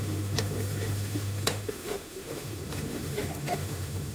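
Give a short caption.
Steel spoon stirring boiled kidney beans through thick masala in an aluminium pressure cooker, scraping and clicking against the pot in several quick clusters, while the masala sizzles. The beans are frying in the masala with no water added yet.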